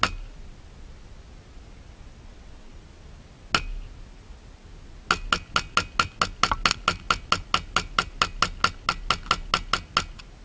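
Two single sharp wood-block-like clicks a few seconds apart, then a rapid, even run of about two dozen similar clicks, roughly five a second, lasting about five seconds.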